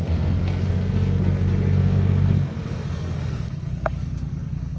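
An engine running steadily, quieter from about two and a half seconds in.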